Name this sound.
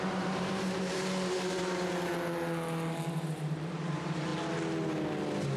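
race car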